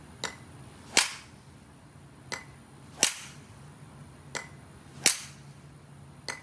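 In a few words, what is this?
golf club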